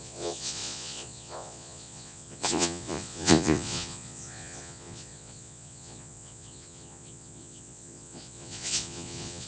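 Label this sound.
rabbit cage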